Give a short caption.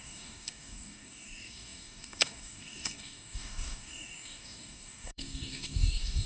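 Forest ambience: a steady high insect drone.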